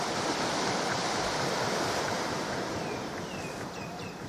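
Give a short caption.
Wind and sea surf.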